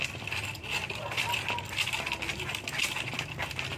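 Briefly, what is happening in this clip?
A knife scraping and cutting a bamboo pole as it is cleaned for a fishing rod, giving irregular scrapes and sharp clicks.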